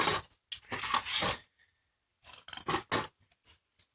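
Handling noise from a Holley 4150 carburetor being lifted, turned around and set back down on a cardboard-covered workbench: a few short scrapes and knocks. The loudest comes right at the start, with more about a second in and about three seconds in.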